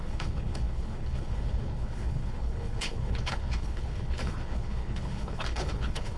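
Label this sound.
computer parts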